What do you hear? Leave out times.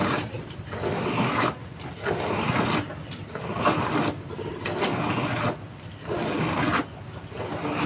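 Hand milking.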